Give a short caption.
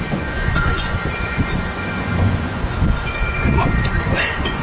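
Wind chimes ringing, several clear tones starting one after another and hanging on, over a steady low rumble.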